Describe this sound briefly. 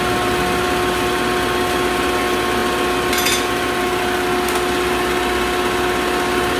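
Diesel injection pump test bench turning a 6D16 inline injection pump on a fuel delivery test, running with a steady hum and whine.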